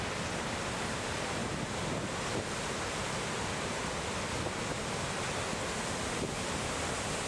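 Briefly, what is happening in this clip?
Heavy storm surf breaking against a rocky shore, a steady, unbroken rush of crashing waves with wind noise on the microphone.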